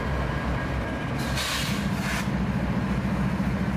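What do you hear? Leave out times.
Diesel freight locomotives, led by a GE Dash 9-40CW, running at low throttle as the train creeps forward.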